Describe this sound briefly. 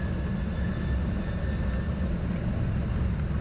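Boeing 737-800 on its takeoff roll heard from the cockpit: a loud, steady rumble of the CFM engines at takeoff thrust and the wheels on the runway, with a faint whine slowly rising in pitch.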